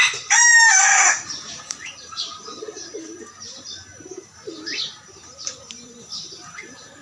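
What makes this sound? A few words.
rooster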